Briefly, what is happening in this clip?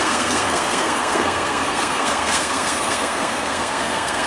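2M62UM two-section diesel locomotive approaching and passing with a freight train of open wagons.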